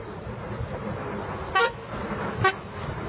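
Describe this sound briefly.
Tourist bus horn sounding: two short toots.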